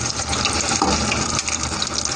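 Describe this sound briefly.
Maida-and-buttermilk batter puas deep-frying in hot oil, the oil sizzling and bubbling steadily with a fine crackle.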